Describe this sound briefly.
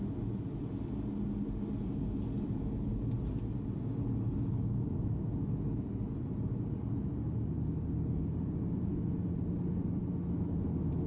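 Nissan V36 Skyline 250GT's VQ25 V6 engine and tyre noise heard from inside the cabin while cruising, a steady low rumble.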